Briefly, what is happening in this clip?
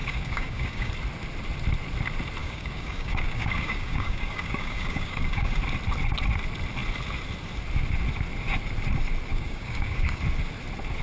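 Mountain bike rolling fast down a dirt singletrack: rumbling tyre and trail noise with wind buffeting the microphone, broken by a few sharp clacks of the bike rattling.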